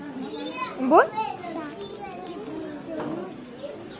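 Children's voices and chatter in the background, with one short spoken word rising sharply in pitch about a second in.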